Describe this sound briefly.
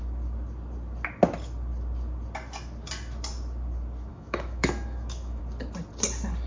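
Kitchen utensils and dishes clinking and knocking now and then.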